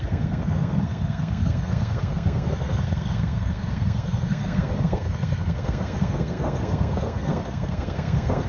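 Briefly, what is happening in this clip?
Boeing CH-47 Chinook tandem-rotor helicopter running on the ground: a loud, steady deep rotor rumble with a thin, steady high whine from its turbine engines.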